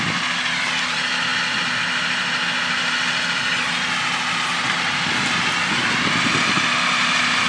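John Deere 6170M and 6150M tractors running steadily, pulling Lely round balers through the grass, with a slight shift in engine pitch partway through.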